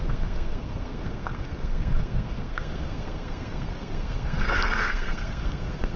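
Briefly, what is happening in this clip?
Water sloshing and splashing against a GoPro's waterproof housing at the surface, heard muffled through the case over a low rumble.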